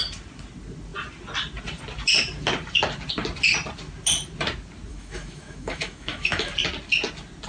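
Running shoes squeaking and tapping on a tiled floor as she steps and moves through exercise moves: a string of short, irregular squeaks and footfalls, the loudest about two seconds in.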